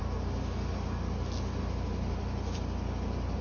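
Steady low hum of room tone with two faint, brief rustles as fingers work toilet paper out of hair.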